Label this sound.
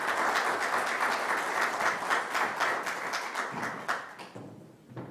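applause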